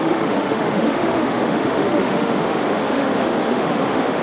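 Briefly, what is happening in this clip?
River water rushing over boulders and white-water rapids, a steady, unbroken rush.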